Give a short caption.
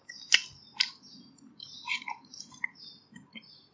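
Close-miked eating of fried dumplings.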